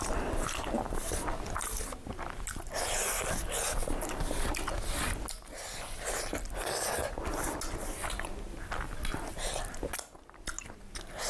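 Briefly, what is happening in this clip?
Close-miked eating sounds of rice and small fish curry: wet chewing, lip smacks and mouth clicks, mixed with fingers gathering rice on a banana leaf.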